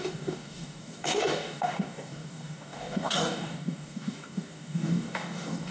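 Light metallic clicks of lug nuts being handled and threaded by hand onto the wheel studs, holding a brake rotor against the hub. Two short, sharp sounds stand out, about a second and a half and three seconds in.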